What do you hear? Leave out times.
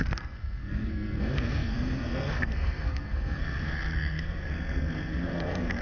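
Motocross bike engine heard on board while ridden hard on a dirt track, its revs rising and falling again and again as the rider throttles on and off and shifts gears.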